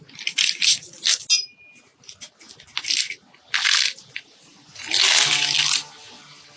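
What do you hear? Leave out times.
Breaking open the dried mud seal of an old stoneware wine jar.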